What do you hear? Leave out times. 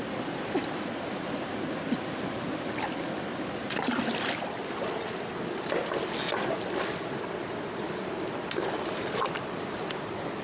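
Shallow stream running over stones, with sharp splashes and knocks now and then as river stones are lifted and set down in the water.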